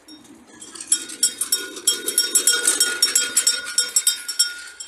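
Small metal bells shaken or struck rapidly, ringing with several clear steady tones. The ringing starts about a second in and stops shortly before the end.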